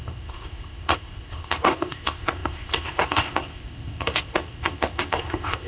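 Irregular sharp plastic clicks and taps, about twenty over several seconds, from a battery toy being handled and its switch worked, over a low steady hum. No sound comes from the toy itself: it isn't working.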